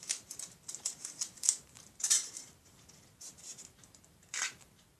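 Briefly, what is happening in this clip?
Foil wrapper of a Kinder Surprise chocolate egg being picked at and peeled off by hand.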